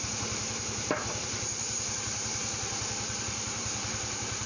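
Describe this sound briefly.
Vertical band saw mill running steadily, a continuous mechanical drone.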